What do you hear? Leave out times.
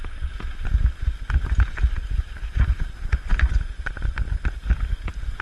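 Wind buffeting the microphone: an uneven low rumble that swells and drops irregularly.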